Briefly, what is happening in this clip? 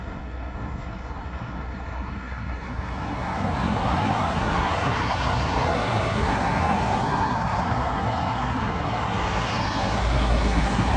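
Steady rumble of road traffic.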